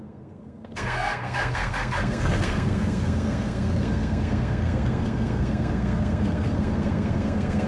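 Boat engine started with a push-button starter: it catches about half a second in and settles into a steady idle.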